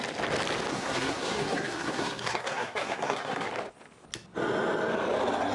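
Charcoal poured from a bag into a steel smoker firebox, the lumps clattering for about four seconds. After a short pause and a click, a handheld gas torch is lit and hisses steadily into the firebox to light the charcoal.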